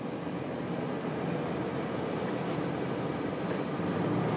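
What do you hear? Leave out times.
2019 Toyota 4Runner's 4.0-litre V6 running as the SUV backs slowly.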